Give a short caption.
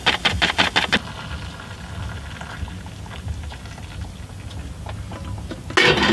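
Making a mug of hot chocolate in an enamel mug.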